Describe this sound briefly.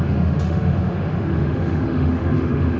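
Montgomery elevator's motor running steadily while the car travels, heard inside the cab as a low hum.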